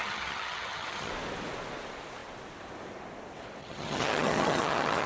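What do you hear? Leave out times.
Sea waves breaking and washing on a beach.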